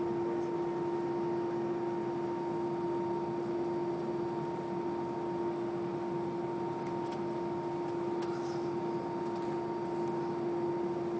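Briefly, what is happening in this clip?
Airbus A319's jet engines at taxi idle, heard inside the cabin: a steady drone with a constant humming tone.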